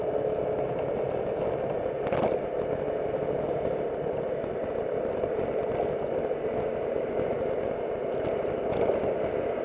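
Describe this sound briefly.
Aprilia SportCity scooter's engine with road and wind noise while riding.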